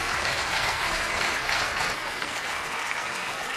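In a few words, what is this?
applause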